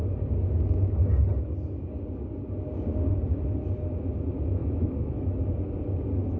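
Tram running along its rails, heard from inside the passenger car: a steady low rumble with faint ticks.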